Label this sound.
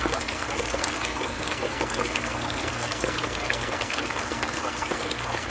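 sluice water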